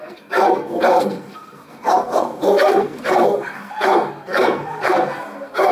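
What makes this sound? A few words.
dog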